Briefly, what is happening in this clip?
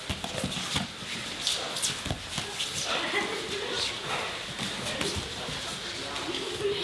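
Grapplers rolling on foam mats: frequent short thuds and scuffs of bodies hitting and sliding on the mat, over indistinct chatter from many people around the room.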